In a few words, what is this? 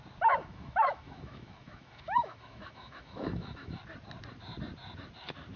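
dog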